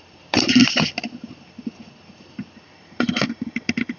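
Handling noise from a small collectable figurine held close to the microphone: a short rustle ending in a sharp click about half a second in, and a smaller cluster of clicks near the end.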